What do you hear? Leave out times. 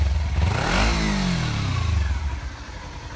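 Kawasaki Z250's 250 cc inline two-cylinder engine idling steadily.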